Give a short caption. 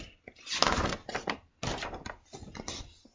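Paper rustling and light taps as a paperback picture book is opened and its pages are turned, in short irregular bursts.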